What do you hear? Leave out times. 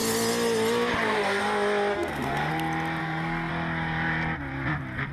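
Racer Engineering race truck #7's engine running hard at high revs.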